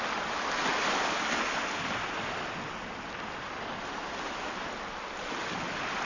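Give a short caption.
Small waves breaking and washing over a seaweed-strewn shore.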